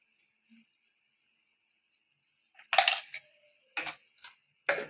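A small steel spoon clinking against a utensil: three or four short, sharp clinks about a second apart in the second half, after near silence.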